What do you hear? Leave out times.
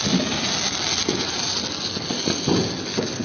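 Handheld sparklers burning with a steady hiss and many small crackles.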